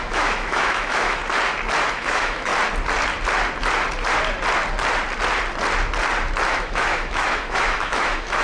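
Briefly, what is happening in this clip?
Theatre audience clapping in unison.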